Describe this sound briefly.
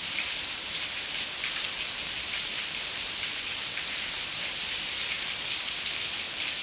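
Heavy rain falling steadily: an even hiss of rainfall, strongest in the upper range, with many small ticks of individual drops.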